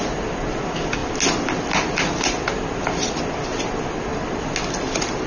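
Plastic-wrapped Kinder Joy eggs being handled: sharp plastic clicks and crinkles, a cluster of them about one and a half seconds in as one egg is picked from the pile, then a few fainter ones as it is turned in the hands. A faint steady high hiss runs underneath.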